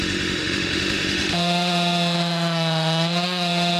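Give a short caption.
Two-stroke chainsaw on a chainsaw mill ripping a trembling aspen log into one-inch boards.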